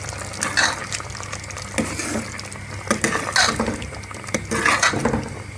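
Metal ladle stirring a simmering coconut-milk egg curry in a metal pot, mixing in added salt, with irregular clinks of the ladle against the pot over faint bubbling and a low steady hum.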